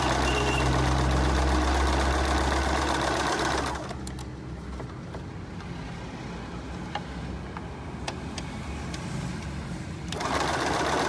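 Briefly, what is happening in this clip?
Electric Norio sewing machine stitching through fabric with a steady, rapid running noise.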